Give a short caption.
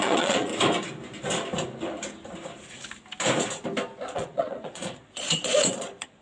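Sheet metal for a gutter being worked by hand.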